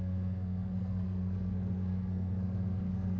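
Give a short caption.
Beaver RX 550 ultralight's engine and propeller running steadily in flight: an even, deep drone that holds one pitch throughout.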